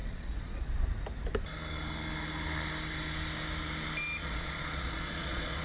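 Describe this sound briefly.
Small electric RC helicopter, a T-REX 450 PRO, flying with a steady whine from its motor and rotors.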